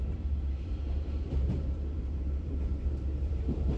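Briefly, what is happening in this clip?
KiHa 47 diesel railcar running, heard from just behind the driver's cab: a steady low diesel drone with short knocks and rattles now and then.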